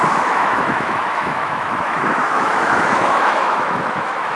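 Steady rushing noise of road traffic on a bridge, mixed with wind buffeting the microphone of a camera carried on a moving bicycle.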